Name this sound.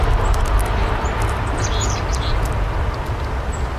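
engine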